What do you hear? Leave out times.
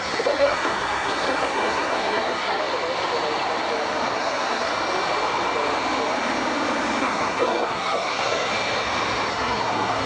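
Boeing 757-200's Rolls-Royce RB211-535E4B turbofan engines running at low taxi thrust as the airliner rolls slowly onto the runway: a steady roar with a high whine.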